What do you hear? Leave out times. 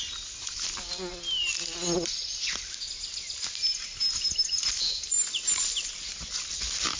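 Footsteps and brush rustling through wet undergrowth, over woodland songbirds.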